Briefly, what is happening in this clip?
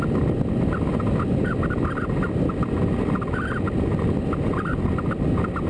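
Motorcycle on the move: a loud, steady rush of wind on the microphone with the engine running underneath, unchanging throughout.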